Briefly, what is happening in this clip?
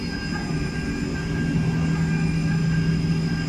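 CNC milling machine's high-speed spindle cutting an aluminium block under coolant spray: a steady machining drone of a constant low hum with thin high whines.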